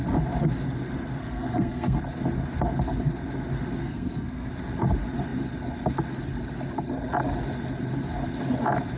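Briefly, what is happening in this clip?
Starboard 104-litre S-Type windsurf board planing: the hull knocks and slaps irregularly on chop over a steady rush of water and wind.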